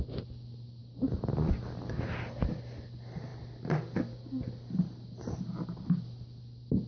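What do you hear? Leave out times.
Plastic vacuum-cleaner parts being handled by hand: irregular clicks, knocks and rattles of plastic bins and housings being picked up and set down.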